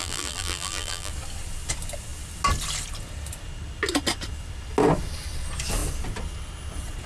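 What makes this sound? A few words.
pots and pans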